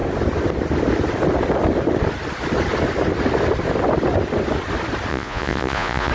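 Strong, gusty wind buffeting the microphone and rushing through conifer trees as a storm builds.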